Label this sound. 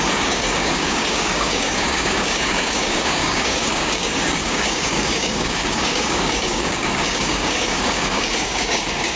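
train wagons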